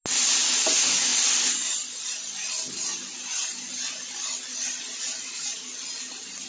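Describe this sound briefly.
Shredded chicken and onions frying in a nonstick pan: a steady sizzling hiss, with a wooden spatula scraping as it is stirred and two short knocks.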